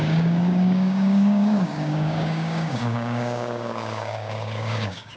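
A diesel Dodge Ram pickup accelerates hard down a drag strip. The engine's pitch climbs, drops sharply twice as the transmission upshifts (about one and a half and two and a half seconds in), and climbs again, then the sound cuts off suddenly near the end.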